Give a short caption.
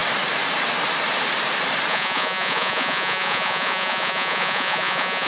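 Waterfall pouring as a wide curtain over a stone wall and splashing onto rocks below.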